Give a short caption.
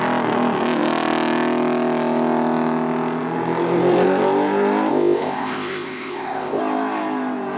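Race car engines running at speed on an oval track.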